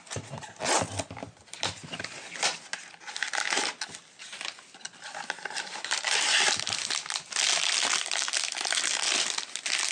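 Cardboard blind box handled and opened with scattered taps and scrapes, then the sealed foil bag inside crinkling as it is handled and torn open, the crinkle becoming dense and steady from about five and a half seconds in.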